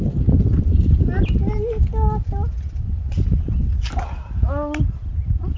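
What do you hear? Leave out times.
Goats bleating several times, short calls that rise and fall in pitch, over a continuous low rumble with scattered knocks.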